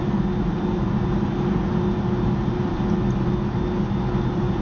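Cabin noise inside a Boeing 757-200 taxiing after landing: the engines at idle with the airframe give a steady low drone, with a few steady hums over a rumble.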